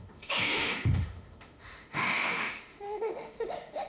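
A baby laughing and giggling in short wavering bursts in the second half. Before that come two loud breathy, hissing bursts about a second and a half apart, with a dull thump just after the first.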